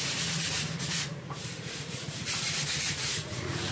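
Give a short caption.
Sandpaper rubbed by hand over a plastered wall in quick, continuous strokes, with a few brief pauses. This is the wall being prepared for a coat of primer.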